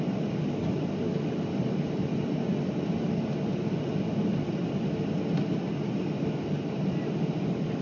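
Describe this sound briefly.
Cabin noise inside a Boeing 737-500 taxiing, its CFM56-3 turbofan engines at low taxi power.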